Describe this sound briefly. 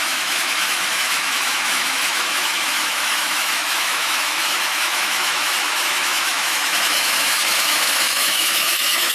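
Battery-powered Plarail toy train running on plastic track.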